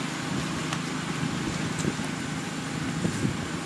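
Steady outdoor background rumble, with a few faint clicks about one, two and three seconds in.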